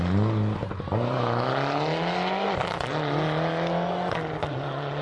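Mitsubishi Lancer Evolution rally car's turbocharged four-cylinder engine under hard acceleration: the pitch climbs, drops at a gear change about three seconds in, holds, and drops again near the end, with a few sharp pops around the shifts.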